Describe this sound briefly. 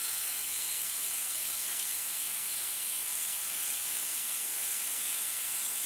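Pneumatic air ratchet running as it tightens a new exhaust tailpipe clamp: a couple of short blips.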